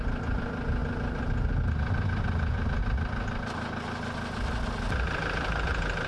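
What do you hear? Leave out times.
Ford Transit recovery truck's engine running steadily, a dense low rumble.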